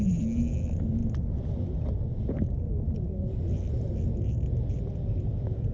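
Wind buffeting the microphone, a steady low rumble, with a couple of sharp clicks about five and a half seconds in.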